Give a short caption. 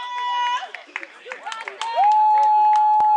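Softball players' voices calling out around the diamond, with two long, high held shouts.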